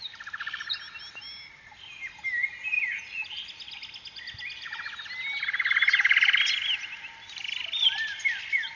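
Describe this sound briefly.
Morning chorus of many birds chirping and whistling at once, with overlapping short calls that swell and fade, over a faint steady tone.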